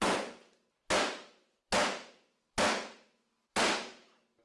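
Meat cleaver chopping through a plucked wood pigeon onto a plastic chopping board. There are six sharp strikes about a second apart, each ringing briefly as it dies away.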